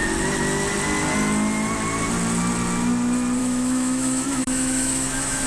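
Saloon race car's engine heard from inside the cockpit, accelerating hard with its pitch climbing steadily. There is one quick upshift about four and a half seconds in, after which it pulls again.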